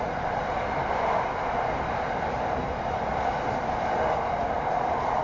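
Steady running noise of a Bangkok SRT Red Line electric commuter train, heard from inside the carriage, with a faint high steady whine over an even rumble.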